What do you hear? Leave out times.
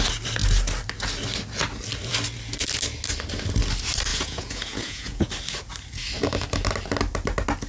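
A sheet of square origami paper rustling and crinkling as hands fold it, with fingers pressing and sliding along the creases: a run of short, irregular scrapes and swishes.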